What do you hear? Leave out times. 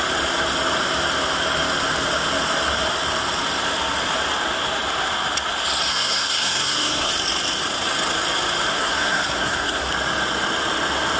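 Go-kart engine running hard on the track, heard through an onboard camera's microphone, its pitch rising and falling with the throttle through the corners. A steady rushing noise of wind on the microphone and vibration sits over it.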